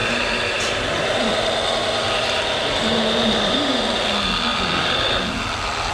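Small electric motor whirring in a radio-controlled model soil compactor as it drives across sand: a steady high whine that dips about five and a half seconds in.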